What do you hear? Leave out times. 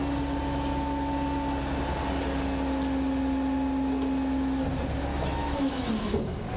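Autocar/Heil front-loader garbage truck's diesel engine running under hydraulic load.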